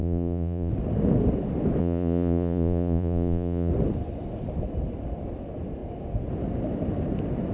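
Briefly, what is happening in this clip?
Wind buffeting the camera's microphone in paraglider flight.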